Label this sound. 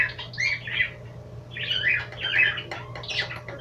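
bird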